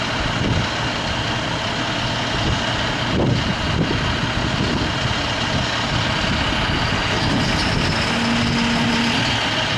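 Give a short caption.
A garbage truck's engine running steadily.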